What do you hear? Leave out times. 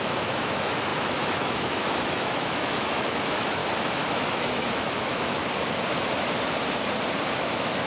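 Mountain creek cascading over boulders, a steady, even rush of white water with no breaks or separate splashes.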